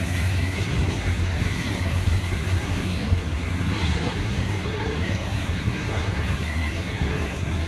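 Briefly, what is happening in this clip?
Union Pacific double-stack intermodal freight train rolling through a grade crossing: a steady rumble and clatter of container well cars passing.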